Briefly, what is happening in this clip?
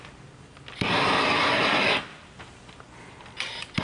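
Propane shrink-wrap heat tool fired in three blasts while the film is heat-sealed along the base.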